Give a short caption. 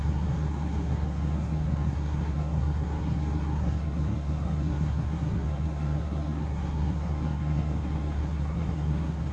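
Hitachi Zaxis excavator's diesel engine idling steadily.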